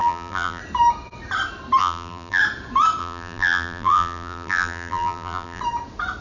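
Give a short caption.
Birds calling from the jungle.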